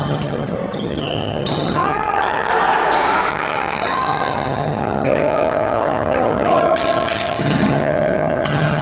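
Volleyball play in a gymnasium: the ball knocking off hands and the floor, sneakers squeaking on the hardwood, and players' voices, all echoing in the hall.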